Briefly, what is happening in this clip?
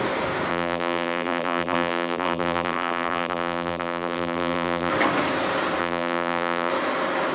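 Volvo excavator's diesel engine running steadily with a constant whine, working through demolition rubble.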